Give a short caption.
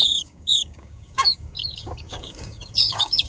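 Baby chicks peeping in short, high, repeated cheeps, with a country hen clucking.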